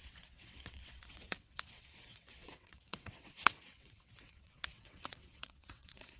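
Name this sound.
campfire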